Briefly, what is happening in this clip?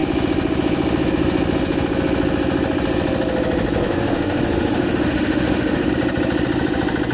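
Crawley 75 small horticultural tractor's engine running steadily as it pulls a plough through the ground, with a fast, even firing beat.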